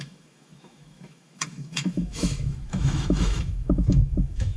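Scattered clicks and knocks from hands working loose seatbelt hardware and plastic interior trim in a stripped car, getting busier with a low rumble from about two seconds in.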